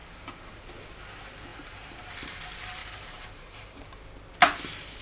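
Besan cheela (gram-flour pancake) sizzling faintly in a nonstick frying pan while a spatula is worked under it. Near the end it is flipped and lands in the pan with a sudden slap and a burst of sizzling that fades.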